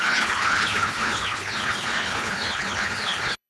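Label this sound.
duck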